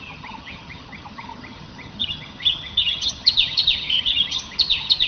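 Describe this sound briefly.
Cucak cungkok songbird singing.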